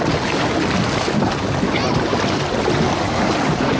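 Steady rushing outdoor noise, most likely wind on the microphone, with faint voices and a few small clicks.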